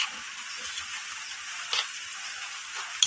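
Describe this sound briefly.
Metal spoon tossing shredded green mango salad on a plate: rustling strands and the spoon scraping the plate.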